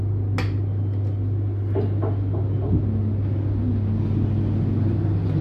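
Steady low hum of running equipment in a small room, with a few light clicks and knocks about a half, two and three seconds in.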